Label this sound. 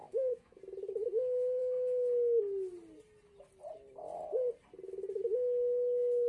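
dove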